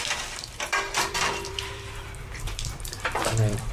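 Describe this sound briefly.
Water trickling and hissing from a wet-cutting tile saw's water feed, with sharp clicks and knocks of the saw being handled on its guide rail.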